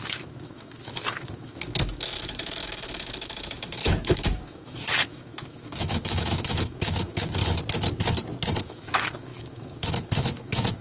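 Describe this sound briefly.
Manual typewriter typing in quick runs of key strikes.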